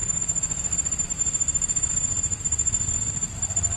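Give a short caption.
Insects trilling: one steady, high-pitched, finely pulsing trill that does not let up, over a low rumble.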